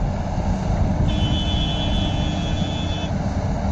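Large Volvo crawler excavator's diesel engine running under load as it loads soil into a dump truck, with a high steady whine for about two seconds in the middle.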